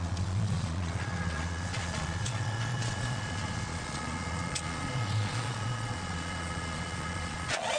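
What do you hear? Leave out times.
Cummins ISC diesel engine of a Freightliner M2 water truck running at idle.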